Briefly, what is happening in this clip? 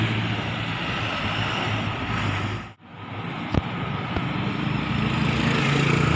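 Road traffic: cars driving past and a large coach bus's engine running as it pulls by, over steady road noise.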